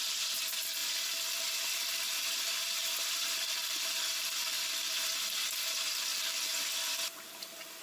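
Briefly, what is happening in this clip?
Hot oil sizzling steadily in a large aluminium degh as chunks of boneless meat go into the fried ginger-garlic paste and green chilies.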